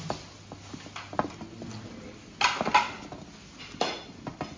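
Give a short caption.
Flat metal spatula spreading melted butter over phyllo sheets in a round metal baklava tray, scraping and clacking against the pastry and tray.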